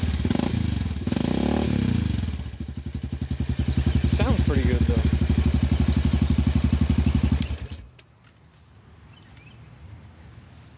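Honda Rancher 420 ATV's single-cylinder engine idling through an aftermarket FMF exhaust, with a steady, deep, throaty pulse that is not really that loud. It is switched off about seven and a half seconds in, and the sound cuts off suddenly.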